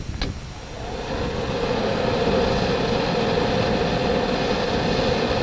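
Small electric centrifugal blower with a squirrel-cage impeller starting up about half a second in, coming up to speed and then running steadily with a hum and an airy hiss; this is a demonstration of impeller balancing for noise reduction. Two light clicks come just before it starts.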